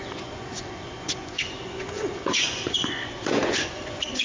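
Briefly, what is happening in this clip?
Tennis ball struck by rackets and bouncing on a hard court during a baseline rally.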